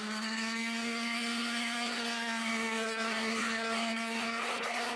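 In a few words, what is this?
orbital sander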